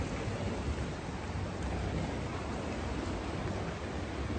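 Sea water washing and surging inside a sea cave around a boat: a steady noisy rush with a low rumble.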